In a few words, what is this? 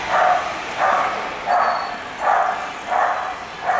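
dog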